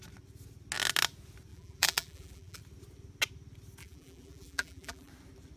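Blue PVC water pipes and elbow fittings being handled and fitted together: a short plastic scrape about half a second in, then a handful of sharp hard clicks and knocks, over a faint low steady hum.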